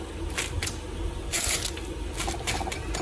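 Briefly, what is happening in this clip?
Chips being served onto a china plate with a metal utensil: scattered light clicks and taps of metal and chips on the plate, about a dozen spread unevenly.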